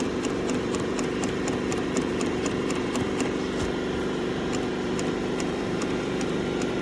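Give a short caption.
Industrial sewing machine stitching through a vinyl motorcycle seat cover.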